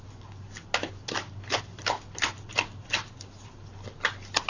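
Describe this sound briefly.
A deck of oracle cards being shuffled by hand: a run of quick, irregular card snaps and slaps.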